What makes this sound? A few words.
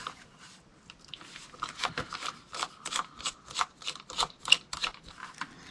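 fishing reel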